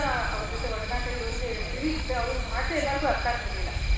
Dharwad, Garag Road, Shridharanand Asram
India, Karnataka, Ashram, insects, night, Namasté, Namaskar
18 February 2011, 19:48